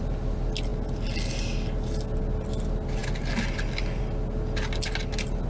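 Chewing and soft rustles of a paper fry carton as french fries are picked out and eaten, with a few small clicks. A steady low hum runs underneath in the car cabin.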